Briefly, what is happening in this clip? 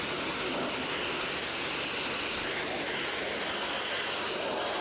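Self-service car-wash pressure-washer wand spraying a high-pressure jet of water onto a car's rear bodywork and glass: a loud, steady hiss without a break.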